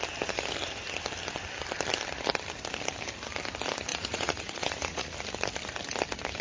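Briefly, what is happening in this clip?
Heavy rain falling, with many separate drops striking sharply close to the microphone over a steady hiss.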